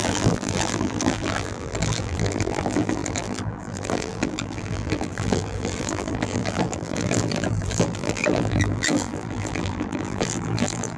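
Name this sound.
footsteps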